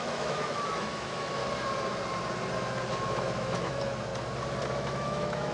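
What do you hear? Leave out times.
1940 Ford truck's flathead V8 engine running at low speed as the truck passes slowly, towing a wooden-wheeled field howitzer, with a steady high whine over the engine that wavers slightly in pitch.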